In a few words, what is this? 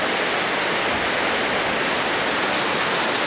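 waterfall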